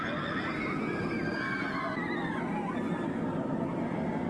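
Bolliger & Mabillard inverted roller coaster train running along the track with a steady rumble, riders' voices and yells over it.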